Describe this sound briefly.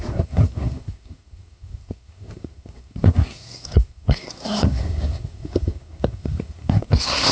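Handling noise from a handheld tablet with footsteps while walking on a steep trail: irregular soft thumps and knocks.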